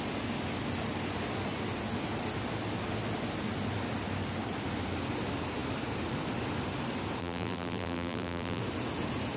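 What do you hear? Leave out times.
Water sheeting down the concrete walls of a cascade fountain and splashing into the channels below: a steady, even rush of falling water.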